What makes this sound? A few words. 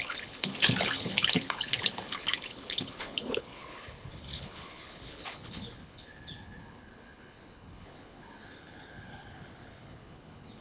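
water splashing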